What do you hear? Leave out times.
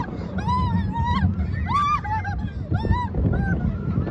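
Riders screaming on an amusement park ride.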